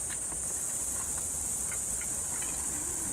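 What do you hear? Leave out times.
Steady high-pitched drone of forest insects, with a few faint clicks of sticks being handled.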